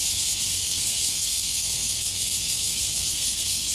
Longsheng Rd., Guanshan Township - Cicadas sound
Cicadas sound, Traffic Sound, Very hot weather
Zoom H2n MS+ XY